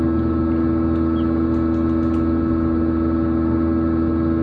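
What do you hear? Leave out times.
Egg incubator running with a steady electrical hum made of several constant tones.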